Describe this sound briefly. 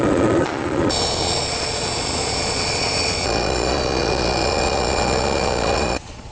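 Air-powered cutting tool whining as it cuts through a metal intake tube.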